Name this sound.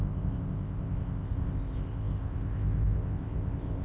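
traffic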